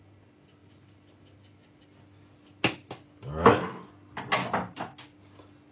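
Crushed chilli flakes shaken from a spice jar into a glass bowl: a run of faint light ticks, then one sharp click about two and a half seconds in, with a few softer clicks after.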